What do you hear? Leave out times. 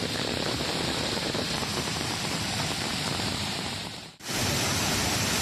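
Steady rush of a swollen mountain river in spate, mixed with rain falling.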